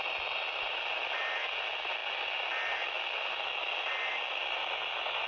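Steady hiss of static from a handheld VHF radio's speaker, receiving a noisy FM channel.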